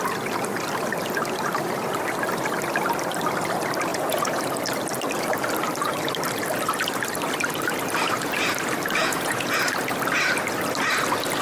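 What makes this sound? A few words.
stream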